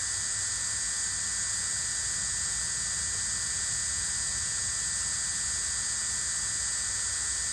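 Steady background hiss with a thin, faint high tone and an uneven low rumble underneath, unchanging throughout.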